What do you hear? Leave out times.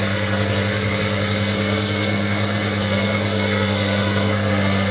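Farm tractor's diesel engine running steadily as it pulls a tillage implement through the field, growing slowly louder as it comes closer.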